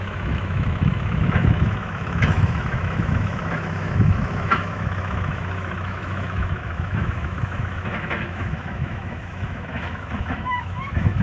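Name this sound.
tractor engine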